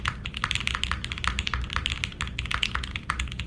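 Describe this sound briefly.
Mode Envoy 65% mechanical keyboard typed on quickly: lubed Gateron Pro Speed Silver linear switches on a carbon fiber plate with mid-plate foam and lattice mounts, under PBT keycaps. A steady, fast run of keystroke clacks.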